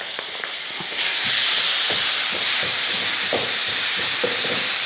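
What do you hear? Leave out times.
Onion-and-spice masala frying in a non-stick wok, with green chili paste just added.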